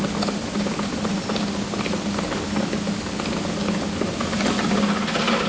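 Grain auger running steadily: a constant mechanical hum under a dense, rushing hiss of grain moving through it.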